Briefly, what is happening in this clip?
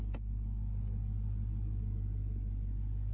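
2016 Dodge Charger SRT Hellcat's supercharged 6.2-litre V8 idling with a steady deep rumble, heard from inside the cabin.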